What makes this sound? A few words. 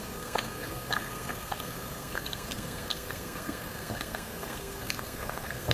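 clicks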